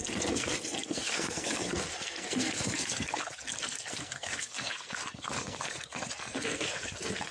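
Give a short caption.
Footsteps crunching and scraping over stony rubble and dirt.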